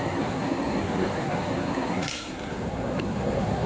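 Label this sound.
room noise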